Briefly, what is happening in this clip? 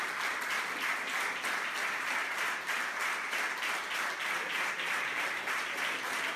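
A crowd of people applauding steadily and at length, dense clapping that does not let up.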